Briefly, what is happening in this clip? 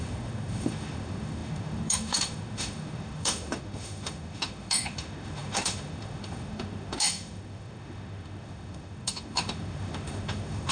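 Irregular sharp metal clicks and clinks of a wrench and hand tools being handled and set against the diesel fuel filter head, over a steady low hum.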